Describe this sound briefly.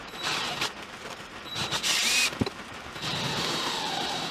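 Cordless drill drilling into a strip of aluminium ladder stock, running in several short runs with brief pauses between, a steady motor whine over the cutting noise, and a sharp knock or two in the gaps.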